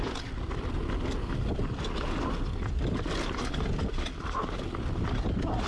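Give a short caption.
Wind buffeting the camera microphone over the rumble of a downhill mountain bike's tyres rolling fast on a dirt and rock trail, with frequent sharp knocks and rattles as the bike hits rocks and bumps.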